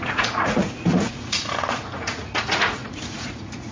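A sheet of paper is handled and laid on the glass of a flatbed scanner, giving a quick series of crisp rustles and light taps in the first three seconds, then it goes quieter.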